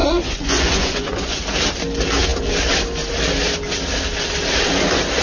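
Plastic bags and wrappers rustling and crinkling as a hand rummages through bagged garbage.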